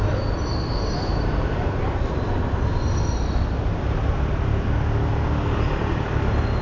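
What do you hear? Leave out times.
Ride on a moving motorbike: a steady low rumble of engine, road and wind on the microphone.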